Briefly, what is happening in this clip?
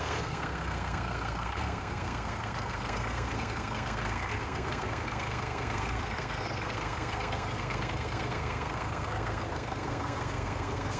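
Diesel engines of a homemade three-wheeled dump truck running steadily with a knocking clatter while its bed is tipped up to unload soil.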